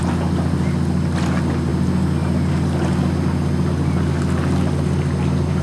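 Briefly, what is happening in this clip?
A steady low hum that does not change.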